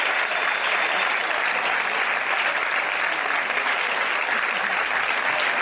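Audience and people on stage applauding steadily: a dense, even clatter of many hands clapping.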